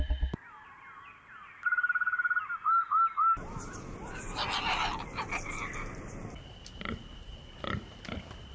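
A string of separate animal calls: a tiger's low pulsing growl that ends just under half a second in, then bird chirps and a quick trill with a few loud whistled notes, then the harsh, noisy screech of a sulphur-crested cockatoo, and several short sharp calls near the end.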